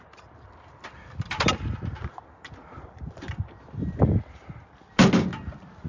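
Scattered knocks and clatter of tools and gear being handled around a pickup truck bed, with one loud bang about five seconds in.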